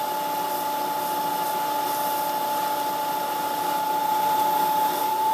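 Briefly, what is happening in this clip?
CNC milling machine running steadily as a small end mill cuts the helical teeth of a four-start worm gear, with a steady spindle whine and a hiss of coolant spray.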